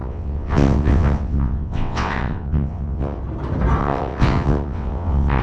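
Metal clanks and bangs from the steel walls, rods and gates of a cattle truck's trailer as someone climbs about inside it. Several separate knocks come a second or more apart, over a steady low rumble.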